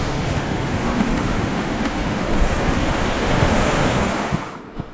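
Sea surf washing in over rocks, with wind buffeting the microphone; the sound cuts off suddenly near the end.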